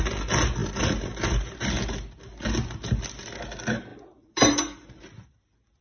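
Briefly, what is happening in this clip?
Serrated bread knife sawing through a loaf of sourdough bread.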